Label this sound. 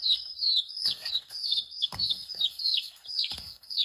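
chick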